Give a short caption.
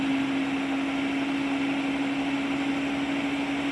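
Countertop blender running on its high setting, blending a liquid ginger-shot mix with a steady hum.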